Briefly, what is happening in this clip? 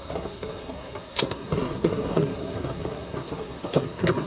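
Distant fireworks: aerial shells bursting as rumbling booms that come in waves, with sharp cracks scattered among them.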